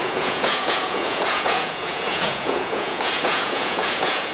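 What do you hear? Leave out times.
A long freight train's container wagons rolling past as it brakes into the station.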